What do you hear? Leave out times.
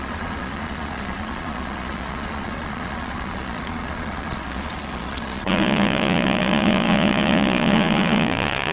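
Heavy machinery engines running, in three separate clips. First a JCB tracked excavator's engine runs steadily.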